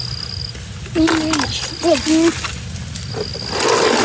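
A child's short spoken phrase over a low steady rumble, with a thin high whine coming and going, and a rough rustling noise near the end as a cardboard box of sidewalk chalk is handled.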